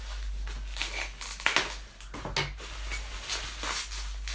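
Plastic bubble wrap being pulled open and handled by hand: soft crinkling and rustling with a few sharp crackles.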